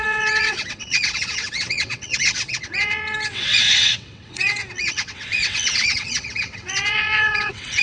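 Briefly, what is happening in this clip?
Many small birds chirping continuously.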